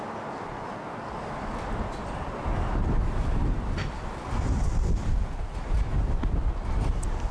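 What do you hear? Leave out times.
Wind buffeting the microphone.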